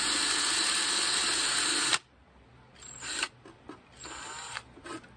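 Cordless drill with a 1/16-inch bit running steadily as it bores a small hole through a mandolin's thin wooden top, stopping abruptly about two seconds in. A short, quieter burst and a few light clicks follow.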